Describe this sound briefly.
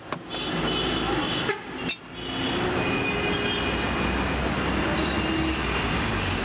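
Busy roadside street noise.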